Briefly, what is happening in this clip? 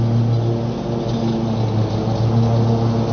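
Hustler FasTrak Super Duty zero-turn mower's engine running steadily under load while mowing.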